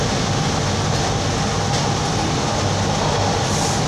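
Toronto subway train running through a tunnel, heard from inside the car: a loud, steady rumble of wheels and motors with a low hum.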